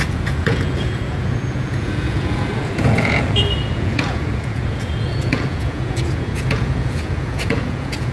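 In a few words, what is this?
basketball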